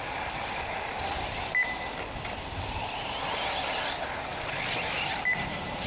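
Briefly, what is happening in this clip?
Electric 1/8-scale RC off-road buggies running round a dirt track, with a steady outdoor noise haze and wind on the microphone.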